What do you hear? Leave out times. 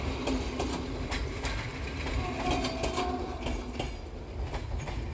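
An electric locomotive hauling a passenger train approaches and passes.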